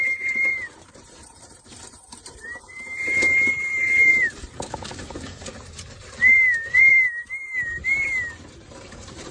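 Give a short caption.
Whistle calls at a high pitch, used to call roller pigeons to their kit box.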